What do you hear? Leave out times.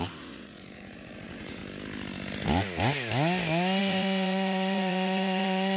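Stihl MS 500i fuel-injected chainsaw cutting through a log at full throttle.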